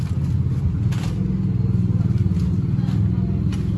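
Steady low rumble of a running motor vehicle.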